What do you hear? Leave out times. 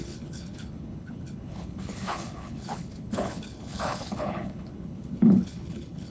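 Small pieces of crumpled aluminium foil being dropped into a glass bottle: faint crinkling and light, scattered clinks against the glass.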